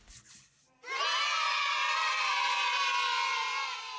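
A crowd cheering and shouting in one long swell that starts about a second in and fades out at the end.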